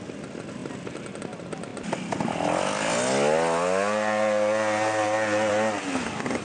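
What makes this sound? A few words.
motorcycle engine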